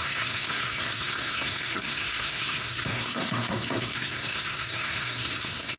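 Chicken drumettes deep-frying in corn oil in a stainless steel pan: a steady crackling sizzle. Between about three and four seconds in come a few short knocks as tongs turn the pieces against the pan.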